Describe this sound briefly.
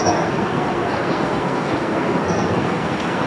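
Rumble of a JR Freight EF210 electric locomotive and its container train approaching, slowly growing louder. Short high bird chirps come now and then.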